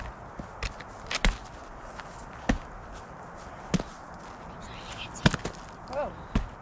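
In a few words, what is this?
wood breaking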